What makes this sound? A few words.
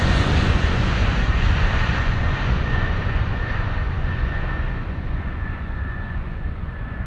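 aircraft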